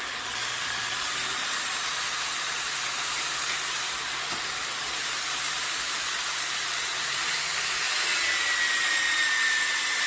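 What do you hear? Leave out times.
Bench drill press running and drilling a hole through a metal pulley held in a drill vise.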